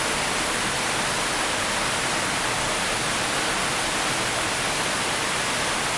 Centennial Fountain inside the Waterfall - A Cente41.88N-87.61W.waterfall
Recorded on Zoom H4N. Listening to the central waterfall inside the fountain.
IL, USA, 14 June 2017, ~19:00